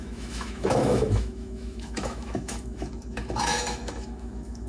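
Hard tools and small objects clinking and clattering as they are handled on a workbench, with one louder clunk about a second in and scattered smaller clicks after. A steady low hum runs underneath.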